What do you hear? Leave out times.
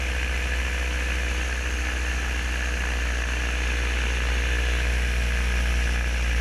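Paramotor engine and propeller running steadily.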